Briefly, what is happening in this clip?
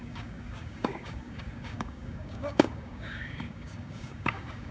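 Tennis rally.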